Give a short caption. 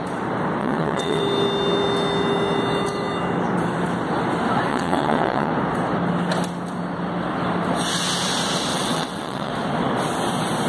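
Electric commuter train standing at a platform, its equipment giving a steady hum.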